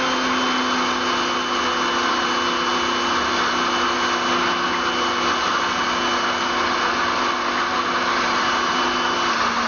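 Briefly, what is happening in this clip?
Butterfly Rapid 750-watt mixer grinder blending chopped beetroot and carrot with water in its jar.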